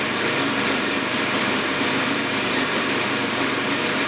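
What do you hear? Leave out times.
Cooling blower of an ALC68 air-cooled argon-ion laser running steadily: a loud, even rush of air with a low hum underneath.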